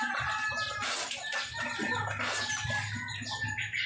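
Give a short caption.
Wet laundry being scrubbed by hand in a basin of soapy water: repeated sharp splashes and sloshes of cloth. Behind them, chickens cluck and a rooster crows again and again.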